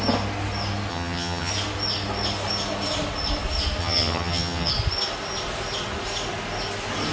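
Rapid, regular high-pitched chirping, about three short chirps a second, each dropping slightly in pitch, over a steady low hum; a brief low rumble comes about four and a half seconds in.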